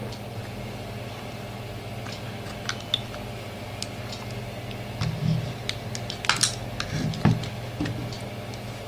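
Scattered small clicks and scrapes of a thin metal tool prying at the seam of a plastic laptop battery case, with a louder cluster of clicks about six seconds in. A steady low hum runs underneath.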